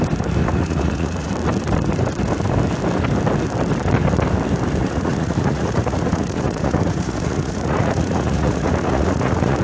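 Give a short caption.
Vehicle engine running while travelling over a rough dirt track, with wind buffeting the microphone throughout.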